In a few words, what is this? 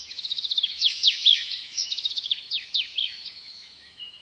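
bird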